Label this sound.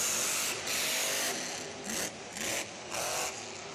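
monster truck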